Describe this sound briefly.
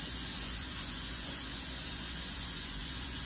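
Steady, even background hiss, with a few faint light knocks.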